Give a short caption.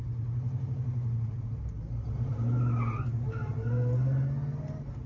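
Big-block V8 of a 1970 Chevrolet Chevelle SS, heard from inside the cabin. It cruises at a steady low rumble.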